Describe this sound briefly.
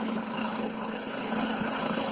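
Scroll saw running and cutting through an MDF board. A steady motor hum whose pitch and loudness shift as the board is fed.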